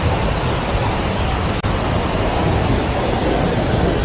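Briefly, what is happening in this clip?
River water rushing over a low concrete check dam into the rocky channel below.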